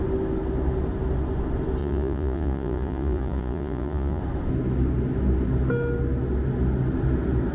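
Bombardier DHC-8 Q400's Pratt & Whitney PW150A turboprop engines and propellers running, heard from inside the passenger cabin as a steady drone with a low hum. A brief high tone sounds about five and a half seconds in.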